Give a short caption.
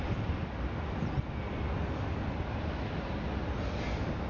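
Steady low rumble of distant road traffic, with short, high bird calls that slide down in pitch scattered through it.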